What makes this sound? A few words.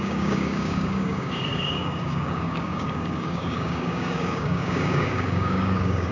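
traffic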